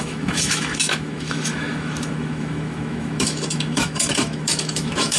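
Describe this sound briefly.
Scattered clicks and clinks of a metal nut driver and small RC car parts being handled on a workbench, coming in short clusters over a steady low hum.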